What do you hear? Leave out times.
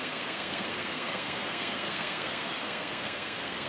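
Seawater cascading into a rock sinkhole on the ocean shore as surf surges across the rock shelf and drains into it: a steady, loud rush of pouring water and waves.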